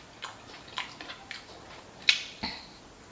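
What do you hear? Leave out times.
Metal spoon clinking and scraping against a frying pan as food is scooped up to eat: irregular sharp clicks and short scrapes, some in quick clusters.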